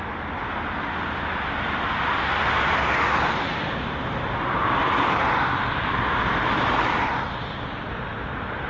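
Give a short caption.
British Airways Boeing 777-300's twin turbofan engines on final approach with landing gear down.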